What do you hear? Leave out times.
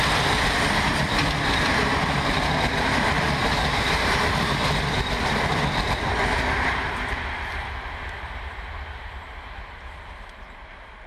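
Passenger coaches rolling past on the track, a steady rumble of wheels on rail.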